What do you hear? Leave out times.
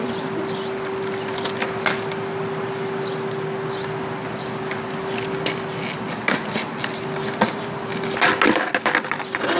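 Skateboard clattering on asphalt: sharp knocks of the deck and wheels hitting the ground as the board is flipped and stepped on, in scattered bunches.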